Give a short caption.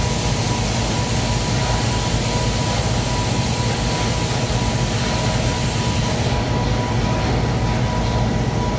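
Industrial glove-washing machinery running with a steady hum and rumble.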